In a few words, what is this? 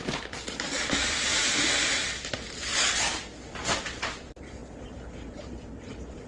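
pouring salt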